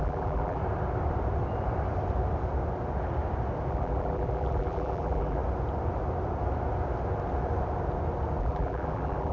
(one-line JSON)
{"title": "Fano PU, Italia - tardo pomeriggio", "date": "2013-02-28 19:00:00", "description": "ho parcheggiato a lato della strada. ho messo il registratore settato su surround appoggiato sul tetto della macchina", "latitude": "43.84", "longitude": "12.99", "altitude": "63", "timezone": "Europe/Rome"}